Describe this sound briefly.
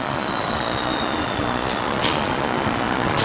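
Steady road traffic noise from a nearby road.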